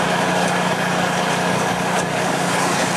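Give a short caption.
Small motorcycle engine pulling a tuk-tuk, running steadily at road speed as heard from the open passenger carriage, over the noise of surrounding street traffic.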